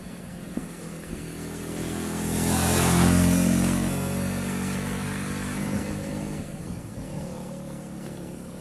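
A small motorcycle's engine passing by, growing louder to a peak about two and a half to three and a half seconds in and then fading, with another motorcycle approaching near the end.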